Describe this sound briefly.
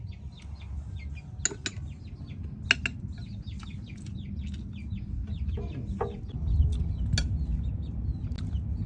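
Spoon and fork clinking against a plate in several sharp, separate clinks while eating, with chickens clucking in the background.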